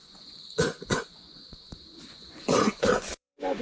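A steady, high-pitched insect drone from the forest. Over it come a few short human vocal sounds, such as coughs or clipped words, about a second in and again near three seconds. The sound drops out briefly just before the end.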